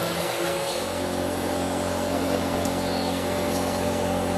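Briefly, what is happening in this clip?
CNC router spindle running and cutting 20 mm aluminium plate: a steady spindle whine over the noise of the cutter in the metal, drilling holes in the later part. The pitch and tone change several times as the machining steps change.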